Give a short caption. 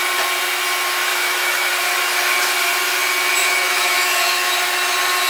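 Wood-Mizer LT50 band sawmill cutting an oak log.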